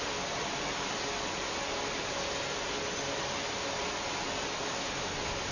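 Steady whir and hum of running workshop machinery with cooling fans, even throughout, with a few faint steady tones in it.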